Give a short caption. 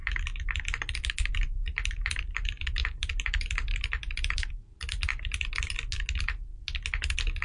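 Fast continuous typing on a Space Apollo 80 mechanical keyboard fitted with lubed and filmed Cherry MX Hyperglide switches, a polycarbonate plate with Poron plate foam, and GMK keycaps.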